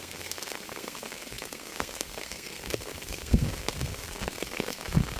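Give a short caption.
Steady rain falling, with many sharp drop ticks on a hard surface over an even hiss.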